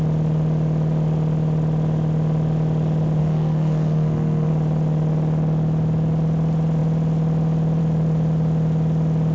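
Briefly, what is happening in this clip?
Motorboat engine running steadily at speed while towing, loud, with a strong steady low hum that does not change in pitch.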